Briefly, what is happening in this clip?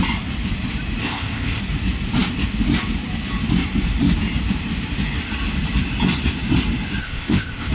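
Indian Railways passenger coaches rolling past at speed over a steady rumble, their wheels clattering over the rail joints in repeated sharp knocks, often in pairs.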